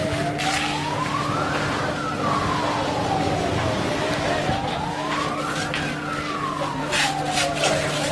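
Emergency vehicle siren in a slow wail, rising and falling about once every four seconds, over a steady low hum. A few sharp clicks near the end.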